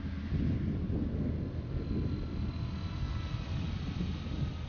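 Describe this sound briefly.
Stretched Blade Fusion 480 (550-size) electric RC helicopter flying at a distance. Its motor and rotor give a thin whine that drifts in pitch as it moves.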